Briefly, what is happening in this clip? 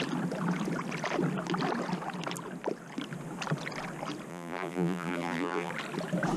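Kayak paddle dipping and pulling through calm river water: a continuous, irregular patter of small splashes and drips from the blades.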